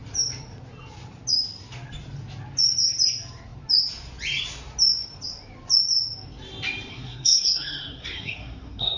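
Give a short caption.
Small aviary finches and canaries chirping and calling: many short high chirps.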